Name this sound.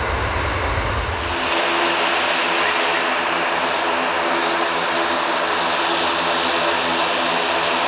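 turboprop airliner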